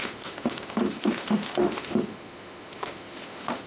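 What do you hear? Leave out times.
Natto and beaten egg yolk being stirred briskly in a stainless steel bowl.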